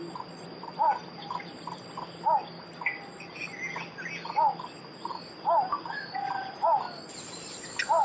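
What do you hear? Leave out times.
Small bittern calling.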